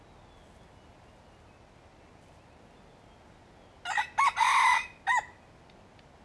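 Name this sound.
rooster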